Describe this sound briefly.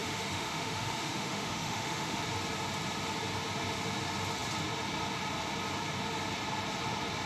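Steady fan-like whooshing with a faint hum.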